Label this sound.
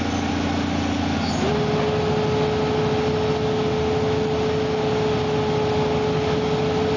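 truck engine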